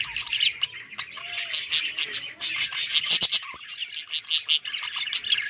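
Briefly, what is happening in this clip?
Budgerigars chirping and chattering.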